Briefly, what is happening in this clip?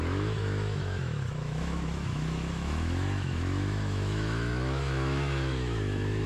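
Pit bike engine revving up and down as it is ridden hard, its pitch rising and falling with the throttle again and again.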